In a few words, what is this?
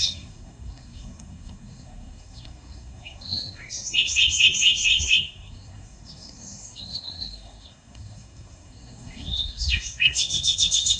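bird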